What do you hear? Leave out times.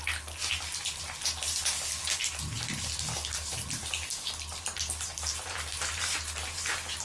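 A litter of Cotton de Tulear puppies eating soft food together from one plate: a steady stream of small wet smacking, lapping and chewing clicks.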